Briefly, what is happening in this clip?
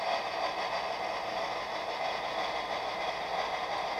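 HO-scale model diesel locomotives running on the layout's track: a steady whir with light clatter.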